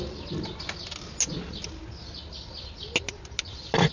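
Small birds chirping over and over in the background, with a few sharp clicks from hands working a coaxial cable and its metal F-connector, and one louder knock near the end.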